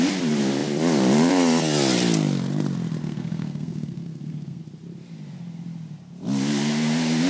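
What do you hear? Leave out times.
2007 Kawasaki KX250F's four-stroke single-cylinder engine revving up and down through the gears as the dirt bike is ridden hard.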